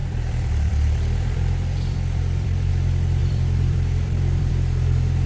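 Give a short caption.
Tractor engine running steadily under load while ploughing a paddy field.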